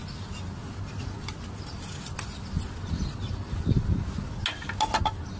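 Low steady background rumble with scattered faint ticks, and a few sharp clicks close together a little before the end, as of small hard parts being handled.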